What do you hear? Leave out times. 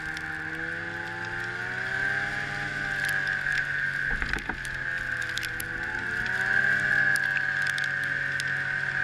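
Arctic Cat ZR500 snowmobile's two-stroke twin engine running under way, revving up and easing off several times.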